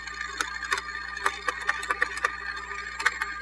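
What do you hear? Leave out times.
Radio Shack Armatron toy robot arm working: its single battery motor and plastic gearbox make a quiet, steady whir under irregular clicking from the gears as the arm turns and the gripper lifts.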